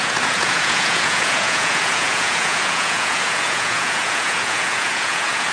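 Large audience applauding: a dense, even clapping.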